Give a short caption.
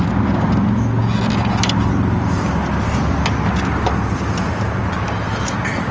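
Steady low engine hum in the background, with a few faint small clicks as a hand screwdriver works the plastic grille screws.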